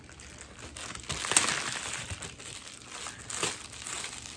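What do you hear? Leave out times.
Packing material crinkling and rustling in irregular bursts as a padded mail package is unwrapped.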